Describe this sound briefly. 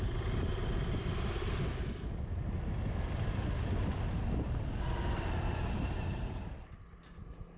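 Motorcycle on the move, its engine running steadily under heavy wind rumble on the microphone.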